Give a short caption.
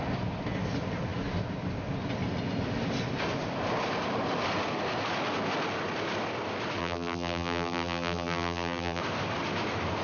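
Bangladesh Railway's Panchagarh Express diesel train passing at speed.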